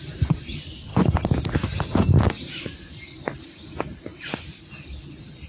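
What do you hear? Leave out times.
Forest ambience: a steady high-pitched drone of insects with scattered bird chirps.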